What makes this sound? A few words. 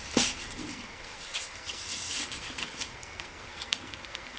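paper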